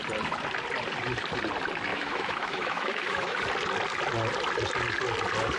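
Running water from a stream or small cascade, a steady hiss that grows slightly louder toward the end.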